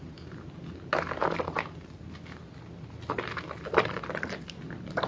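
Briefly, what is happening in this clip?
Hands squeezing a lather-soaked sponge in thick soap foam: wet squelching and crackling of bubbles in irregular squeezes.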